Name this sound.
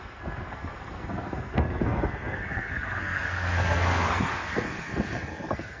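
jet engine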